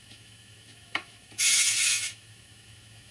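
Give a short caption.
Soldering a wire dropper onto copper tape.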